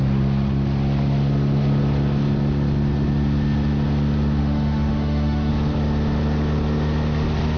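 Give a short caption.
Suzuki outboard motor opened up to speed.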